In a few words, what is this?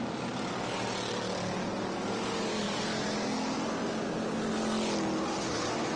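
race car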